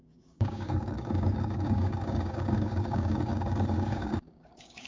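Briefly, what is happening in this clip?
Water poured into kettles in two long, steady runs.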